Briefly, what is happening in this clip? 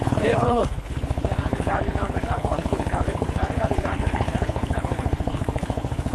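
Motorcycle engine running steadily while being ridden, its exhaust giving a rapid, even beat.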